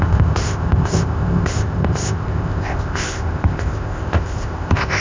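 Stylus tapping and scratching on a tablet screen while drawing dots and short pen strokes: a string of brief, separate scratches and light clicks.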